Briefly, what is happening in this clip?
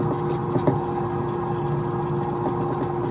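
A steady hum made of several constant tones over a low rumble, with a few faint scattered ticks.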